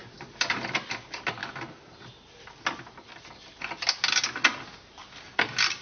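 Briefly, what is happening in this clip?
Socket ratchet wrench clicking in short, irregular bursts as it is swung back and forth, unscrewing a plug on the transfer case that has just broken loose.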